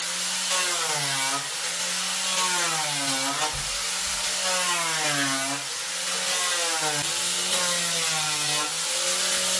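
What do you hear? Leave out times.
Handheld electric power tool spinning a sanding disc against wooden wall planks.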